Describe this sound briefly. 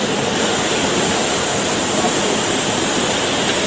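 Fast-flowing river water rushing over rocks, a steady, even rush of running water.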